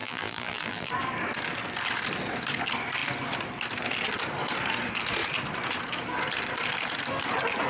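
Poker chips clicking against each other as they are handled and riffled at the table: a run of quick, irregular clicks.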